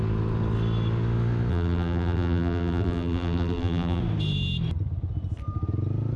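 Yamaha R15S 155 cc single-cylinder four-stroke engine through a loud aftermarket exhaust, pulling steadily under way. About four and a half seconds in, the throttle closes and the exhaust note drops, turning uneven before settling into a lower, steady run. A short horn toot sounds just before the throttle closes.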